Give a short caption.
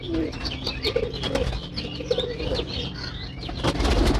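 Domestic pigeons cooing over and over in a loft.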